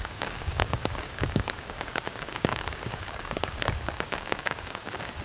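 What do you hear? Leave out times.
Heavy rain falling steadily, a dense patter of drops, with a few low rumbles now and then.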